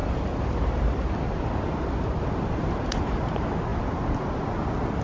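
Wood fire burning fiercely in a BBQ pit: a steady low rush of flame with a sharp crackle about two and a half seconds in and a few faint ticks.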